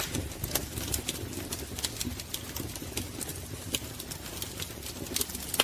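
Wood fire crackling: irregular sharp pops and snaps over a steady low rumble, with a louder pop right at the start and another near the end.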